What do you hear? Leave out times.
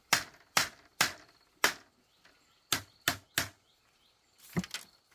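Chopping on wood: sharp, hard knocks in short runs of three or four, with quieter tapping and rustling between.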